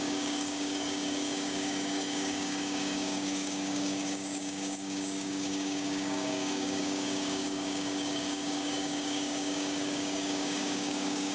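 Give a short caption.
Anderson CNC router spindle driving a horizontal aggregate head, cutting sideways into the edge of a wooden door. The machine gives a steady whine made of several fixed tones over the hiss of the cut.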